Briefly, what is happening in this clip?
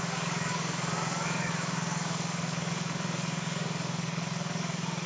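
Kiddie airplane carousel ride running: a steady low machine hum with a constant hiss over it.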